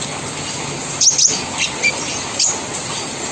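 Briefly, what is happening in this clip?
Caged kolibri ninja sunbird singing in rapid chattering bursts of sharp, high chirps and trills, broken by short pauses.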